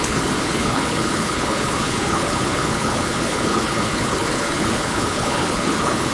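Steady room tone in a quiet church: an even hiss with a faint, unchanging hum, and no voices.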